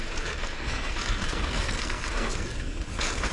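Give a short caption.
Ibis Oso electric mountain bike descending a dirt forest trail: wind buffeting the camera microphone over the rumble of knobby tyres on dirt and small rocks.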